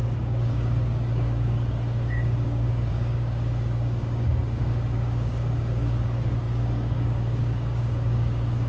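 A steady low mechanical hum, even and unchanging throughout.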